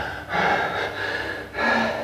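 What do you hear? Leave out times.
A man panting hard after a CrossFit workout.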